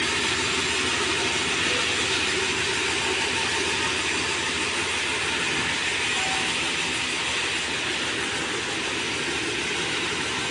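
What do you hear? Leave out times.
Sawmill band-saw headrig running steadily, its blade cutting merbau hardwood into slabs, with an even, unbroken machine noise.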